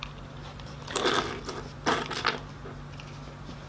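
Handling noise: metal purse-lock hardware picked up and moved on a wooden table while a retractable measuring tape is drawn out. There is a short scraping rustle about a second in and a few small clicks about two seconds in, over a steady low hum.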